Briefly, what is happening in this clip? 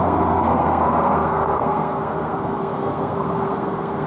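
Electric locomotive with a train of empty lignite hopper wagons approaching and passing underneath. A steady electric hum grows louder as it nears, over a rushing noise that swells and fades several times.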